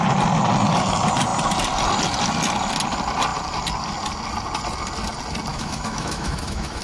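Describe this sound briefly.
G-scale model Simplex locomotive with a wagon running on garden railway track: a steady motor and gear hum with quick clicking and rattling from the wheels on the rails, fading steadily as the train moves away.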